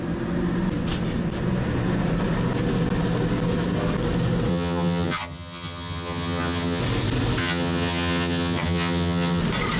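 Lamb chunks sizzling on a grill over open flame, over a steady rushing hum of kitchen noise, with a few sharp clicks.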